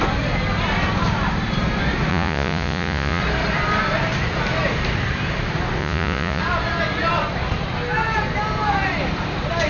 Zhonghua St., Luzhou Dist. - Traditional Market
walking in the Traditional Market, Binaural recordings, Sony PCM D50 + Soundman OKM II
22 October 2013, 17:18